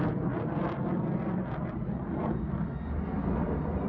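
Lockheed Martin F-22 Raptor's twin Pratt & Whitney F119 turbofans running overhead: loud, steady, rumbling jet noise with a rough crackle.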